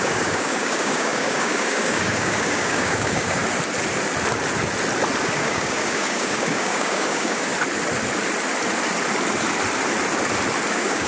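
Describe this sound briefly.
Shallow river water rushing and splashing over cobbles and stones, a steady, even noise.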